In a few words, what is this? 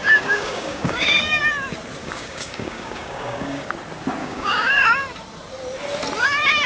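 cat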